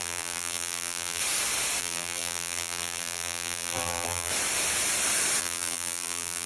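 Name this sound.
frying pot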